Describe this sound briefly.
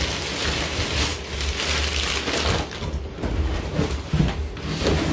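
Clear plastic wrapping crinkling and rustling as it is pulled off and bunched up by hand, over a steady low hum.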